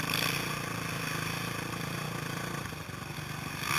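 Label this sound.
dirt bike engine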